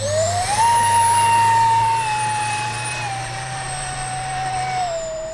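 A 50mm electric ducted fan on a 4S battery spools up to full throttle for the hand launch of a model jet, its whine rising in pitch over the first second. It then holds a high steady whine that steps down slightly a few times as the model climbs away.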